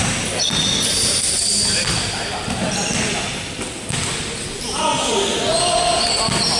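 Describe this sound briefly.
A basketball bouncing on a hardwood court during play, with repeated knocks and players' voices, echoing in a large hall.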